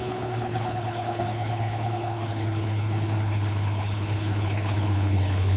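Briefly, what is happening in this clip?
Loaded cargo truck's diesel engine labouring up a steep grade at a steady note, growing louder as it comes close.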